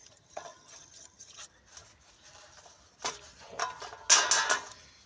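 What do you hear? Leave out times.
Liquid sloshing and a sponge scrubbing a sooty intake pipe and throttle body in an enamel basin of dirty cleaning fluid.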